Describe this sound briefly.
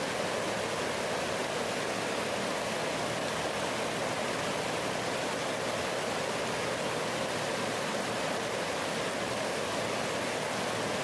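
River Tay white water rushing steadily over a shallow ledge of rapids.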